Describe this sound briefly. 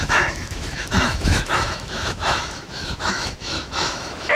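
Staged attack by a small animal.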